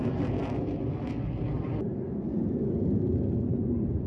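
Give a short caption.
Jet engine roar from T-50B aerobatic jets flying over.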